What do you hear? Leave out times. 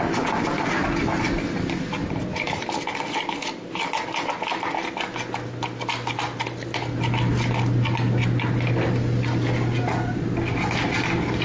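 A spoon stirring sticky slime mixture of glue, paint and borax water in a plastic cup, giving soft irregular scraping and clicking against the cup.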